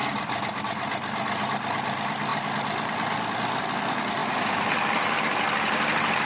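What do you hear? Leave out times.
A Wright Flyer replica's engine running briefly.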